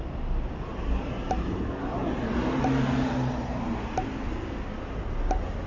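City street traffic: a steady rumble of road vehicles, with one vehicle passing and swelling in level about two and a half to three and a half seconds in. A short tick repeats about every second and a quarter.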